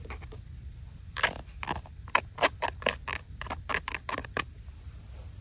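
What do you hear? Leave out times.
Plastic packed-rice tray being handled as cooked rice is tipped out of it into a metal bowl.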